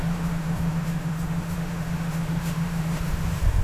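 Mazdaspeed 3's turbocharged four-cylinder engine idling steadily with a low hum.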